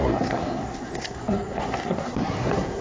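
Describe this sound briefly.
Aerial firework shells bursting in rapid succession: dense booms and crackling.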